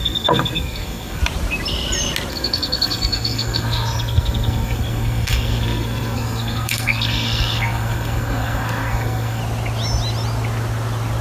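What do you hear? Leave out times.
Birds chirping over quiet rural ambience, broken by a few sharp clicks.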